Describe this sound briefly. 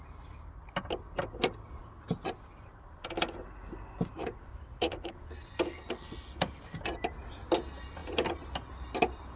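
Irregular sharp metallic clicks of a ring spanner working the nut on top of a car's front shock absorber piston rod as the nut is unscrewed, the clicks often coming in quick little clusters.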